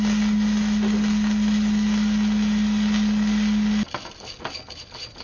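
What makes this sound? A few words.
welding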